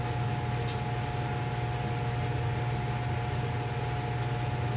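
Steady hum and hiss with a thin steady tone above it, and a faint click about a second in.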